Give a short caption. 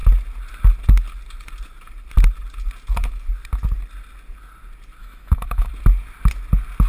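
Downhill mountain bike ridden fast over a rough dirt trail: the bike and tyres clatter and knock over bumps at irregular intervals, with wind rumbling on the microphone.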